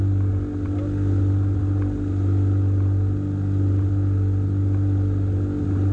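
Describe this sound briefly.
A small engine running at a steady speed, a constant loud droning hum that does not change.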